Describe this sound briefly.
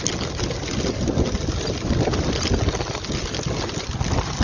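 Electric-assist bike riding along a snow-covered trail: a steady low rumble of tyres over snow and wind on the handlebar-mounted microphone, with frequent small knocks and rattles from the bike.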